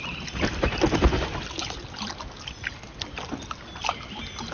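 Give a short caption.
Water splashing on a calm lake: scattered small splashes and drips.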